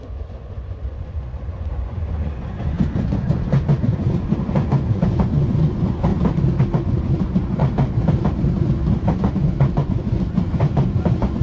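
Passenger train passing close by: its rumble builds from the start, then a long run of sharp wheel clicks over the rail joints over a steady hum, easing off near the end.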